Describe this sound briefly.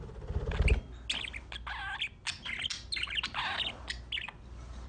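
Pet budgerigars chattering: a busy run of quick, high chirps, warbles and squawks, broken by short pauses.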